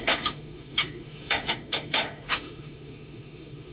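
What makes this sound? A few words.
wrench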